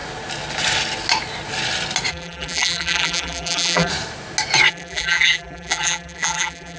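Soaked buckwheat groats poured from a ceramic bowl into a saucepan of water coming to the boil: a soft rush of grains into the water. From about halfway on, a spoon scrapes the bowl, giving a quick run of sharp clicks and taps against it.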